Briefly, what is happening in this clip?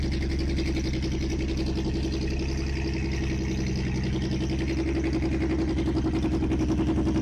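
Honda Valkyrie Rune's 1.8-litre flat-six engine idling steadily through its chrome exhausts.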